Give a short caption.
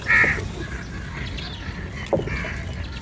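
House crows calling with scattered harsh caws while they feed.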